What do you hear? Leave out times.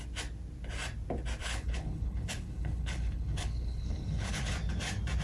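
A soft pastel stick dragged on its side across paper in short, irregular strokes, a dry scratchy rubbing.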